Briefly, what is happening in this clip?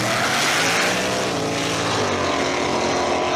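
Hard-revving drag-race engines of a Pontiac GTO and a GMC pickup.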